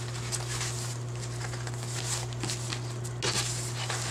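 Scrap swatches from fabric sample books, some with paper backing, being flipped through by hand: soft rustling and flapping, with one sharper flap about three and a half seconds in, over a steady low hum.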